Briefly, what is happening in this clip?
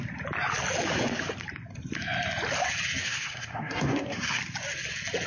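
Choppy sea water splashing and slapping against a small outrigger boat, swelling and fading irregularly with scattered short knocks.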